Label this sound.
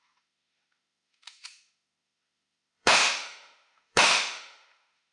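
pistol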